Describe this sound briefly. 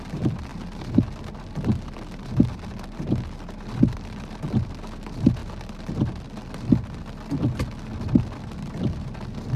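Heavy rain falling on a car, heard from inside.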